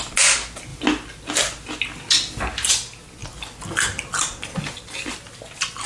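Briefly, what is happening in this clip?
Close-miked eating sounds: crunching and chewing a ranch-dipped carrot stick, with wet mouth smacks and finger licking. Many short, sharp clicks and crunches come irregularly.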